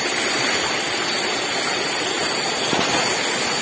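Steady hiss of night-time outdoor ambience with a faint, thin, high steady tone running through it. A single small click comes about three seconds in.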